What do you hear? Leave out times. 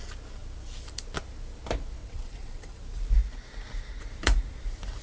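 Football trading cards handled and sorted by hand: irregular soft clicks and taps of cards against each other and the tabletop.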